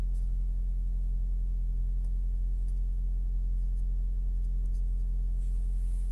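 Toyota hybrid's petrol engine idling steadily, a low even hum heard from inside the cabin. A few light clicks of scan-tool buttons are heard, the clearest just after the start.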